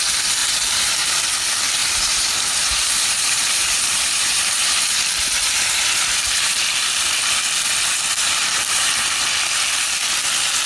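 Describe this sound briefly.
Beef steaks sizzling in a steel pan over a wood fire: a steady hiss with fine crackle.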